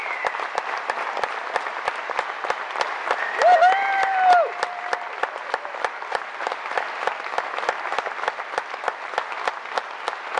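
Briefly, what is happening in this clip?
Concert audience applauding.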